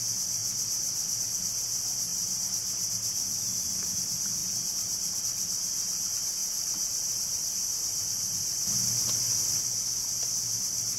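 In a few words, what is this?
insects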